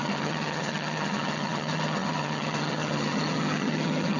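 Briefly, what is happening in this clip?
Tractor engine running steadily while driving a rear-mounted, PTO-driven flail mower that is chopping pruned branches.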